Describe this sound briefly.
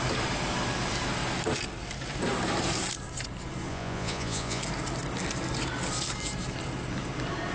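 Close handling noise: fingers rustling and clicking against cardboard price tags and a skeleton decoration right by the microphone.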